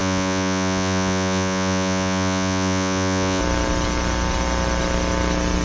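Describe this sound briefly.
Steady electrical hum over a hiss.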